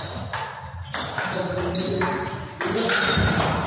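Table tennis rally: the ball clicking sharply off the rackets and the table, a string of hits roughly every half second, each with a short ring.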